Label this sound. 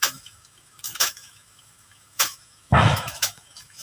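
sugarcane stalks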